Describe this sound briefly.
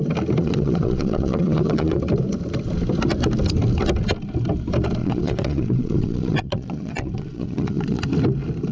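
Hail and heavy rain pelting the camera and a wooden deck: a loud, dense drumming with many sharp ticks of hailstones striking.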